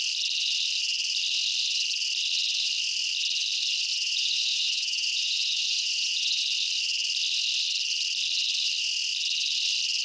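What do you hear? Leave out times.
Insect chorus of crickets or cicadas.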